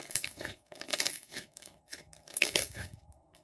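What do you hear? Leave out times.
Glossy slime squeezed, poked and stretched by hand, giving sticky crackling and popping.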